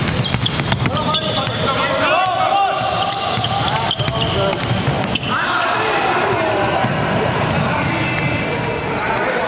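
A basketball dribbled on a hardwood gym floor, several sharp bounces in quick runs, with sneakers squeaking and players shouting on court in a large echoing hall.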